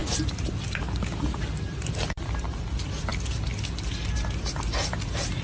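A pet chewing: irregular crunching clicks over a steady low rumble, broken by a brief gap about two seconds in.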